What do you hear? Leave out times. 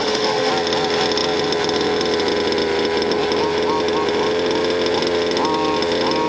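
The petrol two-stroke engine of a 1/5-scale RC car running, its pitch rising and falling with the throttle.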